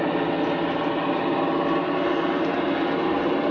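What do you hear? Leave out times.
Model railway diesel locomotive with a DCC sound decoder playing its diesel engine sound, running steadily through the loco's small speaker as the train moves.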